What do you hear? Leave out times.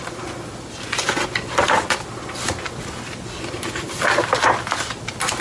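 Pages of an old, worn picture book being opened and turned.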